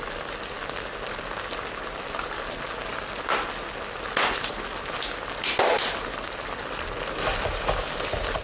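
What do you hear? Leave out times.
A thick coconut-milk and oat mixture sizzling steadily in a steel wok.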